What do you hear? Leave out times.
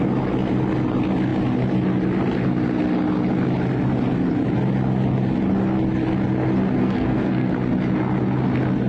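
A formation of many military helicopters flying overhead: a loud, steady drone of rotors and turbine engines, with several low tones held throughout.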